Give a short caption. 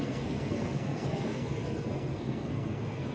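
Steady rumble of a passenger train carriage rolling slowly into a station, heard at an open window.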